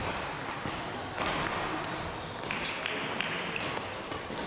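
Sounds of a match in a sports hall: sharp knocks and thuds of play, with a few short squeaky tones and faint voices in the background.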